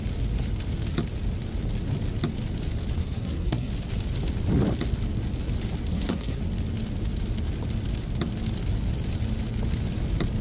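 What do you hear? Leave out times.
Heavy rain on a moving car, over a steady low rumble from the drive, with a few brief louder swells now and then.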